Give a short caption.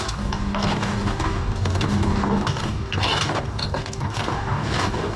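Aluminium cans and plastic and glass bottles clinking as they are handled and pushed one after another into a TOMRA reverse vending machine.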